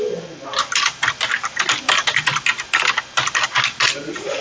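Typing on a computer keyboard: a quick, uneven run of keystroke clicks spelling out one word, starting about a second in and stopping a little after four seconds.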